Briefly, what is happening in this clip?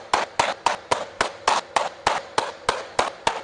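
Baseballs smacking into the pocket of a new, stiff SSK Z9 leather infield glove, caught one after another off a pitching machine.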